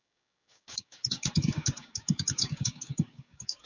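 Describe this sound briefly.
Typing on a computer keyboard: quick runs of keystroke clicks, broken by short pauses.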